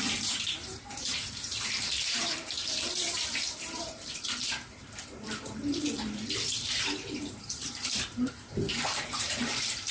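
Water from a tap running and splashing into a washbasin as hands rub and rinse the basin, the splashing rising and falling unevenly.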